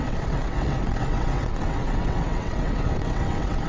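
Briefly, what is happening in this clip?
Steady vehicle engine drone with heavy wind and road rumble at a constant high speed, heard from inside a car's cabin; the pitch holds level throughout.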